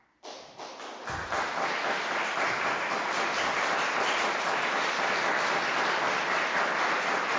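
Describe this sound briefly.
Audience applauding.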